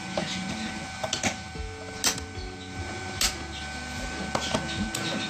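Sharp plastic clicks and knocks from a 3.7 V lithium-ion cell being pressed into a plastic battery holder and multimeters being handled: a quick cluster of clicks about one and a half seconds in, single loud clicks near two and three and a half seconds, and lighter taps near the end.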